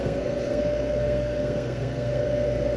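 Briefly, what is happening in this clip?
Steady hum of room machinery with one constant mid-pitched drone, typical of a cutting room's cooling or ventilation, and a few faint taps of a knife on a plastic cutting board as beef is sliced into steaks.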